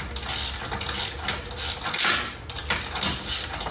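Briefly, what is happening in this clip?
Hand socket ratchet clicking in short, fairly regular runs as nuts are run down onto the bolts of a seat swivel base.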